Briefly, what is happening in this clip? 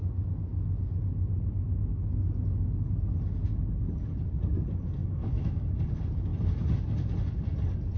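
Inside a moving city bus: steady low rumble of the engine and tyres on the road.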